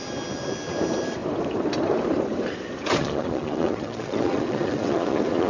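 Steady low rumble of a safari boat on the river, with a thin high whine over the first second and a half and a single sharp click about three seconds in.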